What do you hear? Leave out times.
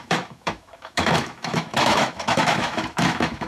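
Plastic parts of a foot spa being handled and fitted together: irregular knocks, clicks and clunks.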